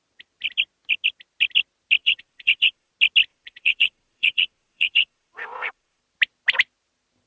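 Common quail calling: a fast run of short, sharp, high-pitched notes, mostly in pairs, repeating about twice a second. About five and a half seconds in, a lower, rougher call is heard, followed by two sharp single notes.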